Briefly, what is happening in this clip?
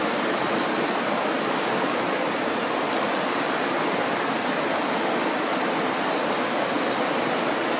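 Kirowa Woda, a Tatra mountain stream, rushing with a steady, even sound of flowing water that does not change.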